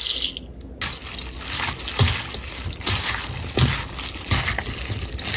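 A hand in a disposable plastic glove tossing dressed eggplant and green chili pieces in a perforated stainless steel bowl. The glove crinkles, the oily vegetables squish, and there are irregular soft knocks against the metal.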